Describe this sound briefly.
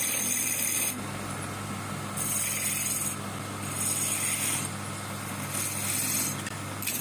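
Belt-driven wood lathe running with a steady electric-motor hum, while a hand chisel cuts the spinning wooden spindle in repeated short passes, each a brief hissing scrape.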